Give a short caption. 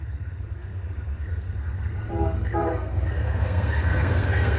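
Amtrak passenger train led by a pair of GE P42DC diesel locomotives passing at speed, with the diesel engines' low rumble throughout.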